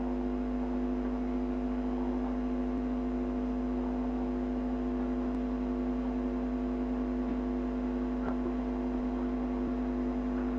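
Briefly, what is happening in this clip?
Steady electrical hum: several constant tones held without change throughout, with no other sound.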